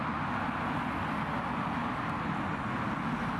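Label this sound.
jet airliner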